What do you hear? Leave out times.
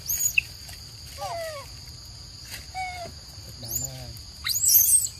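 Forest ambience: a steady high insect drone.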